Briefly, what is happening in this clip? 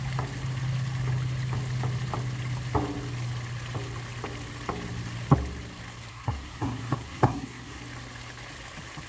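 Steady splashing of water pouring from a culvert pipe into a stream.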